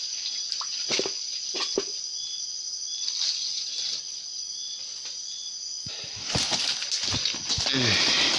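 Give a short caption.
Steady, high-pitched insect chorus running throughout.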